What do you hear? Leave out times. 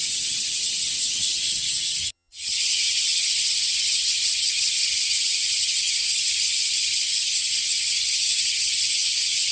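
A chorus of cicadas making a steady, high-pitched buzzing drone.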